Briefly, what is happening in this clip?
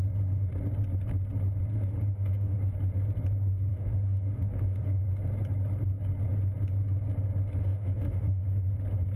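Steady, loud low rumble of wind and road vibration picked up by a seat-post-mounted GoPro Hero 2 in its housing as the bicycle rolls along a paved path.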